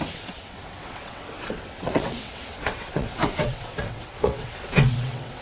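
Footsteps going down steep wooden stairs: about ten irregular hollow knocks on the treads, several followed by a short low creak or hum of the boards.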